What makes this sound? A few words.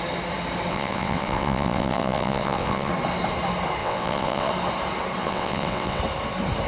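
freight train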